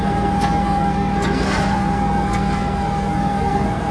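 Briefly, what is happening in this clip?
Jet fuel truck's engine and fuel pump running steadily while pumping.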